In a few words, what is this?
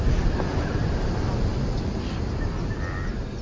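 animal calls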